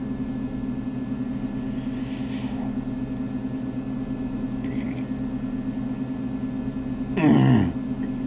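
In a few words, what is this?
throat clearing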